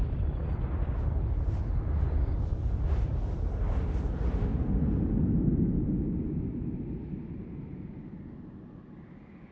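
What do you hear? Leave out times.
A deep, steady low rumble.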